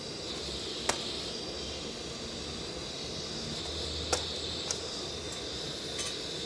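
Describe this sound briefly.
Small portable LPG cylinder-top gas burner hissing steadily as rotis are cooked on it, with a few sharp metal clinks of utensils spread through.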